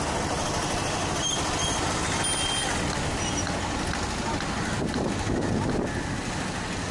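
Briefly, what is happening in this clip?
Steady rumble of a Boeing 777-300ER's GE90 jet engines as the airliner begins its takeoff roll, heard from a distance.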